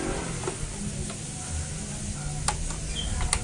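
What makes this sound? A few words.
stereo buttons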